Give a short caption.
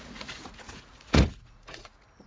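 Clicks, jangling and two loud door thuds as a car is shut up and left.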